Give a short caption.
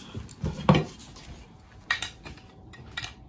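Metal parts of a micro Draco AK-pattern pistol clicking and clacking as it is reassembled by hand.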